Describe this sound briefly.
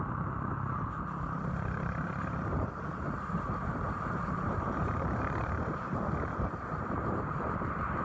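Motorcycle engine running steadily at cruising speed, with a continuous rush of wind over the microphone.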